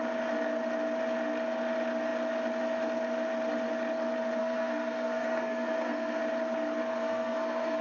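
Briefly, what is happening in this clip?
Milling machine spindle running a number two center drill at about 1500 RPM while it centre-drills punched marks in a metal block, a steady machine whine with a lower hum. A few light clicks come first.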